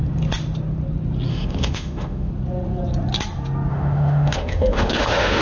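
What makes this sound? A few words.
water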